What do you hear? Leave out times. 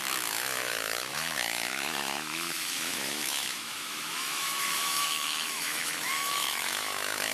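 Motocross dirt bikes racing through a dirt corner: several engines rev up and down as the bikes pass close by, throttling hard out of the turn and throwing dirt.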